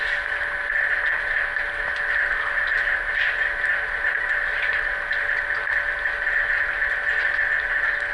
Gaarden-Ost, Kiel, Deutschland - Underwater Kiel Harbor, Germany
Kiel harbor, Germany, Underwater recording
Zoom H6 recorder, jrf D-series hydrophone
Some strange 10 kHz hiss but it's not the microphone because it only occurs on these harbor recordings.
29 October